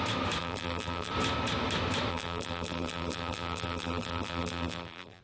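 Vevor diesel air heater running: its blower motor whirs with a steady whine while the fuel dosing pump ticks about four to five times a second. It cuts off suddenly about five seconds in.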